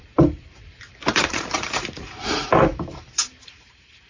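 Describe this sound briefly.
Tarot deck being shuffled by hand.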